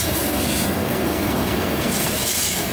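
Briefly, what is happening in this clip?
Freight train of tank cars rolling past close by on a curve: a steady rumble and rattle of wheels over the rails, with high wheel squeal from the curve coming and going.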